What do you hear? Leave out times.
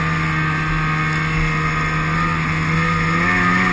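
800-class two-stroke snowmobile engine running at a steady cruise.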